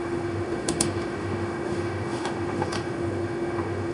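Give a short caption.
About a dozen light, scattered clicks, some in quick pairs, over a faint steady low hum.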